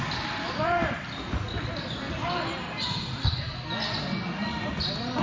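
Volleyball gym ambience: repeated thuds of balls being hit and bouncing, with short sneaker squeaks on the hardwood floor and voices calling out, all echoing in a large hall.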